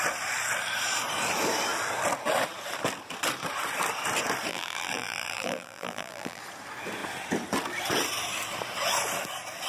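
Radio-controlled cars running on a dirt track: a steady gritty scraping rush of tyres and chassis on dirt, broken by many sharp knocks and clacks from bumps and tumbles. The loudest knock comes about five seconds in.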